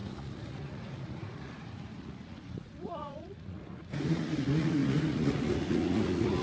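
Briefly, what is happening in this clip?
Sports cars driving out one after another.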